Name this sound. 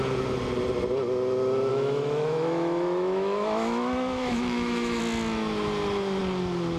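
motorcycle engine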